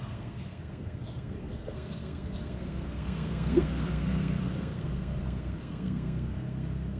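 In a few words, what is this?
vehicle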